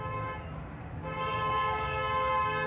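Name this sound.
vehicle horn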